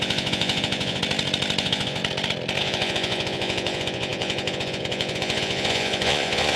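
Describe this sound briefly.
Stihl chainsaw boring into a log to clear out a mortise.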